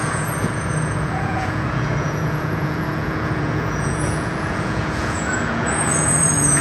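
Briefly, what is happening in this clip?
Rental-car shuttle bus engine running in stop-and-go traffic, heard inside the cab, a steady low drone with scattered short clicks.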